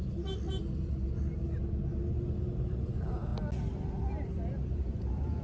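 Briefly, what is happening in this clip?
Car cabin road and engine noise while driving: a steady low rumble heard from inside the moving car.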